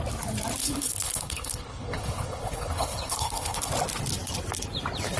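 Soft rustling and scattered small crackles as a fishing cast net is handled and pulled over dry leaves and grass.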